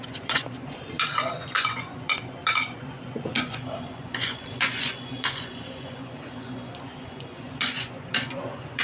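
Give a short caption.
Metal spoon clinking and scraping against a plate while scooping food, in many sharp, irregular clicks, over a steady low hum.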